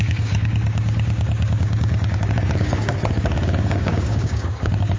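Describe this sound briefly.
Suzuki GS400X air-cooled parallel-twin motorcycle engine idling steadily. The intake gaskets and O-ring are new, but the owner thinks it still needs something and suspects the old intake clamps are bad.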